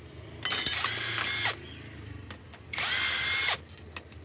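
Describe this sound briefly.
Scattered clicks of a hand ratchet on bolts.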